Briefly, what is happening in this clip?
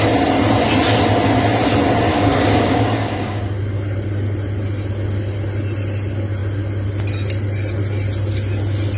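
Silicone spatula scraping and stirring dry semolina in a pan, a gritty rasp with each stroke, as the semolina toasts without fat.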